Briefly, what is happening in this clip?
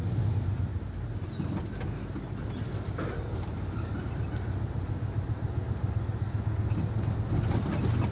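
Truck's diesel engine running steadily under way, a low drone heard from inside the cab.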